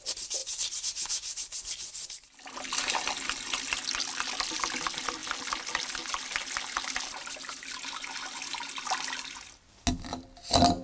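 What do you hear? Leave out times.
A toothbrush scrubbing scallop shells in a sink: scratchy bristle scrubbing in a few long stretches.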